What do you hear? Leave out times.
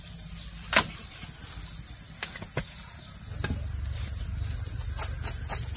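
Steady, high-pitched chirring of insects such as crickets.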